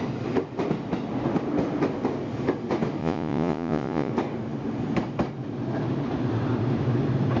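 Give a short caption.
JR Kyushu 783 series electric express train pulling out of a station.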